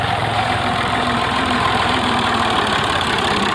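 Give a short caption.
Massey Ferguson 240 tractor's three-cylinder diesel engine running steadily.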